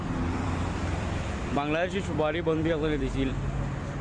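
Steady city street traffic noise with a low engine hum, and a voice speaking briefly from about two seconds in.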